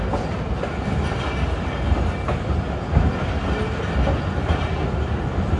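Passenger train coaches rolling slowly, a steady rumble with occasional clicks of the wheels over rail joints, heard from an open coach door.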